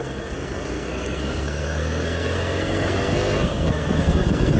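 Honda Bros 160's single-cylinder four-stroke engine pulling under acceleration, its pitch climbing for a couple of seconds, with wind noise on the helmet-mounted microphone growing louder near the end.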